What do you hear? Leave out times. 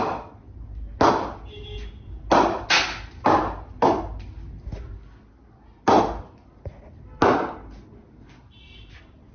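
Cricket ball bounced repeatedly off the face of a grade 2 English willow cricket bat in a ping test: about ten sharp knocks at uneven intervals, each with a short ringing tail. The ball comes off with a good ping, the sign of a lively, well-responding blade.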